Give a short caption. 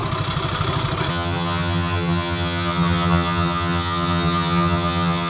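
A 1995 Suzuki Jimny Sierra's 1.3-litre eight-valve four-cylinder engine idling steadily, heard close up in the open engine bay with an even, fast pulsing beat.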